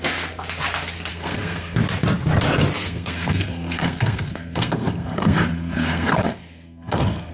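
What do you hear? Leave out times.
Knocks and clatters of a chicken coop's grey panel door being handled and pushed shut.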